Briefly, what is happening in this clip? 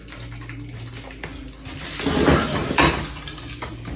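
Kitchen handling noise as a pot of hot frying oil is taken off the stove and put away.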